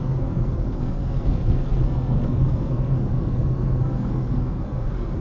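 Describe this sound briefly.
A car driving along a road.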